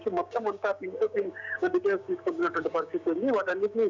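Speech only: one voice talking continuously, in the manner of a news report.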